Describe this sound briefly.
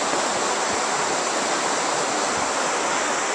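Shallow, rocky jungle river rushing steadily over stones, an even continuous hiss of flowing water.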